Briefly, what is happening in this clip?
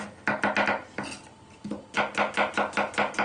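Kitchen knife dicing an onion on a wooden cutting board.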